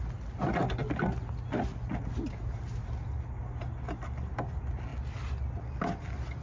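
A 3S electric meter being pushed into its meter socket: a few sharp knocks and clicks as it goes in, three close together about half a second in and one more near the end.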